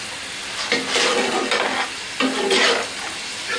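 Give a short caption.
Sliced onions deep-frying in hot oil: a steady sizzle that grows quieter as the onions turn brown.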